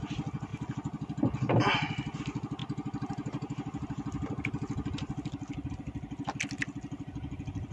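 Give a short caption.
A small engine aboard a fishing boat running steadily with a rapid, even putter.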